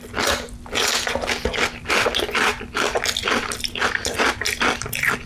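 Crunching and chewing of Hot Cheetos nachos topped with melted cheese sauce and ground beef: a string of irregular crisp crunches, about two or three a second.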